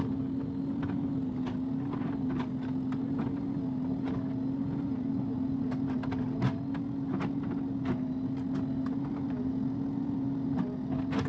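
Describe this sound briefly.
JCB 3DX backhoe loader's diesel engine running steadily under working load as the backhoe digs.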